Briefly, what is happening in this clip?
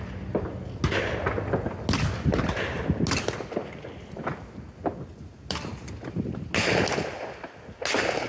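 Shotgun reports from other shooters around the sporting clays course: about ten sharp cracks at irregular intervals, some louder and nearer than others, each trailing a short echo.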